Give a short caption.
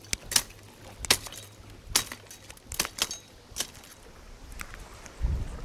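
Machete chopping through brush and small branches.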